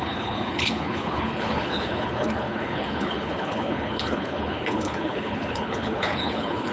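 A metal spoon stirring wet rice and curd in a clay pot, giving short scattered clicks and scrapes against the pot's rim and sides, over a steady background hum.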